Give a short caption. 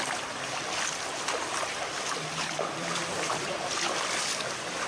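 Footsteps wading through a shallow stream: repeated short splashes over a steady rush of flowing water.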